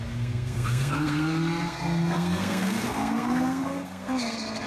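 Honda Civic EG6 and Toyota Starlet drag cars launching off the start line: the engines are held at steady launch revs, then about a second in they pull away with rising pitch. There is a gear change about two seconds in, and a second one near the end with a sharp pop.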